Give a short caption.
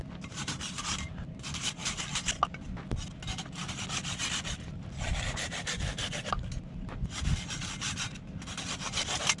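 Silky folding hand saw cutting through a firewood log.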